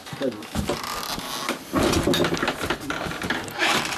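Irregular knocks, clicks and rustling, with brief snatches of low voices about half a second in and around two seconds in.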